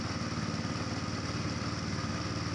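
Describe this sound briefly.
Small boat engine running steadily at an even speed.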